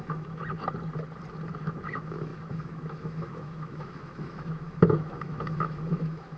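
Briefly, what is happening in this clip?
Lake water rushing and splashing against the twin hulls of a Dart 15 Sting sailing catamaran under way, with a steady low hum underneath.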